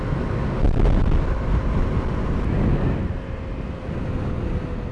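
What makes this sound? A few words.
motorcycle engine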